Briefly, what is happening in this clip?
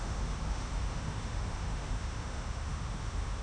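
Outdoor background of a steady low rumble.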